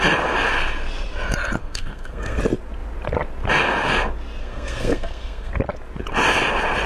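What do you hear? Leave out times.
Close-miked eating of noodle soup: repeated slurps of noodles and sips of spicy broth, with chewing between them.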